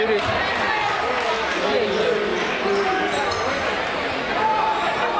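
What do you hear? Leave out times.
A basketball being dribbled on a hardwood gym floor, with voices from the players and spectators carrying through the gym.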